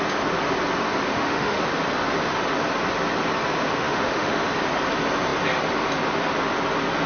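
Steady hiss and hum of running machinery, unchanging throughout.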